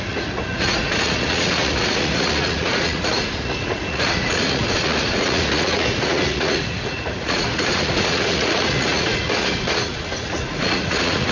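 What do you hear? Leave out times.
Empty open-top coal hopper cars of a long freight train rolling past, wheels clicking and cars rattling steadily.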